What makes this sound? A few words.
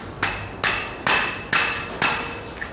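hand tools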